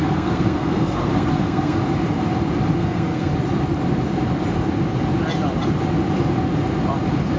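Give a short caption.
Steady cabin noise inside a Boeing 747 on final approach.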